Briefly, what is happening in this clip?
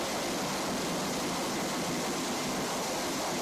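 Wind tunnel running.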